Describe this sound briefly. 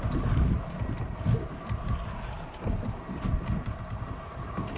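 Wind buffeting the microphone in uneven low gusts, over a faint steady hum.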